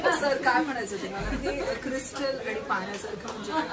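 Several people talking over one another in lively, casual chatter. About one and a half seconds in there is a brief low rumble of a handheld microphone being handled.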